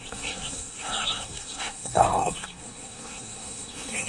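Broody Brahma hen sitting on her eggs gives two short low clucks about a second apart as she is handled, with faint high chirps around them.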